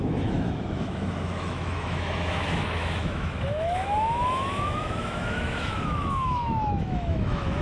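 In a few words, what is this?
siren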